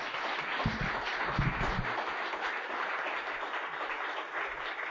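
Audience applauding steadily, with a few low thumps in the first two seconds.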